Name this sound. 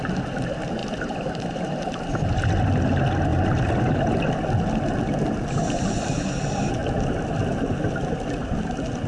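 water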